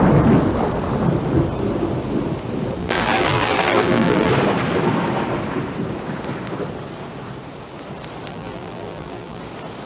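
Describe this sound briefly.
Thunderstorm.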